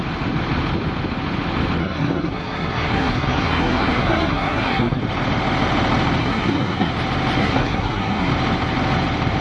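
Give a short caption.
Cummins 8.3 L six-cylinder diesel of a Kenworth T300 rollback running steadily with the PTO driving the Jerr Dan bed's hydraulics while the tilted bed is lowered level and drawn forward, with a steady whine over the engine.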